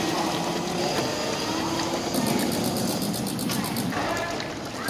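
Cafitesse C700 coffee dispenser running its cleaning flush: water streaming from the dispensing nozzles into a plastic tray over a steady machine hum.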